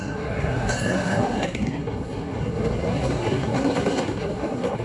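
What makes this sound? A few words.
train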